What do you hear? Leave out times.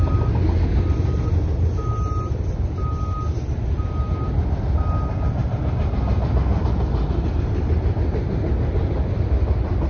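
Freight train of autorack cars rolling past, a steady rumble of steel wheels on rail.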